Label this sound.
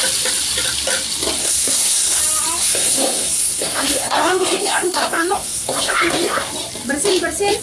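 frying food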